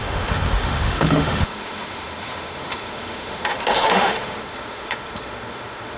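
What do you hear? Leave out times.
Camping gear being handled: a handful of sharp knocks and clanks as a portable gas stove and its canister are set out on a small camp table.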